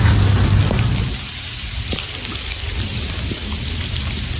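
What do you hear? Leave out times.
Pickup truck with a plow blade driving past with its engine running and the blade pushing snow along the pavement.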